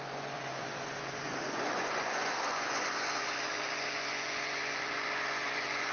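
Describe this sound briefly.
Güde GHD-225 electric pressure washer running with its brass pump, a steady hum under the loud hiss of water jetting from the yellow 15° nozzle.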